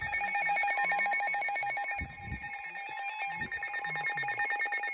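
Several Midland NOAA weather radios sounding their warning alert at once: rapid pulsed alarm beeps, joined about half a second in by a steady unbroken tone, the weather-radio warning alert tone that comes before the spoken warning. A few low handling bumps are mixed in.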